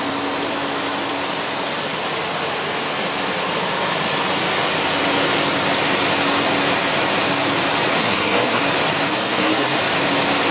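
Winterhalter GS501 commercial pass-through dishwasher, three-phase, powered up and running: a steady rushing noise with a low hum that grows a little louder about five seconds in.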